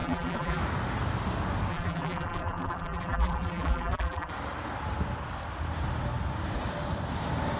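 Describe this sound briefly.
Highway traffic with heavy diesel dump trucks and cars passing.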